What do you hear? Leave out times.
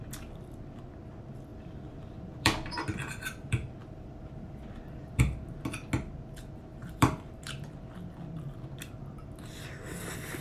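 A metal fork clinking and scraping against a ceramic plate of stir-fried noodles, in scattered sharp clicks.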